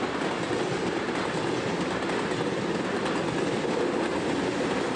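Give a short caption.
Diesel locomotive air horn sounding a chord in three blasts, the last one the longest, from the SD60 leading a Soo Line unit grain train.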